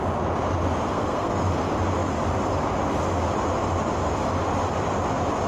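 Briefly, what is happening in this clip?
MTR M-Train metro car running, heard from inside the passenger car: a steady rumble of wheels and running gear.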